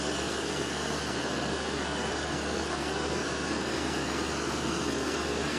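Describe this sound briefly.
Fire engine's diesel running steadily, a constant unbroken drone with a hiss over it, as the truck's engine does while powering its extended aerial ladder.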